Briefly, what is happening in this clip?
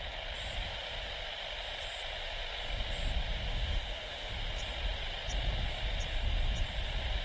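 Jet airliner engine noise from a Super Air Jet Airbus A320 rolling along the runway after landing: a steady hiss over a low rumble.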